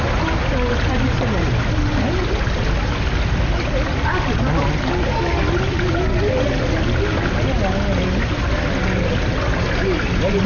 Dans le Jardin des plantes, rare chant de fauvette en septembre.